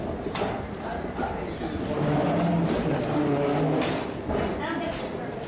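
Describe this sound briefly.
Indistinct voices, including a few low, drawn-out voiced sounds, over steady background noise with occasional sharp clicks and knocks.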